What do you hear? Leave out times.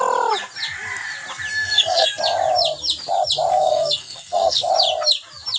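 Chickens clucking in a steady run of evenly spaced clucks, with many quick high chirps throughout.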